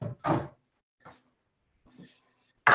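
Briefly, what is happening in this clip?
Wooden boards knocking and clattering as they are lifted, moved and set down: a run of separate dull clunks.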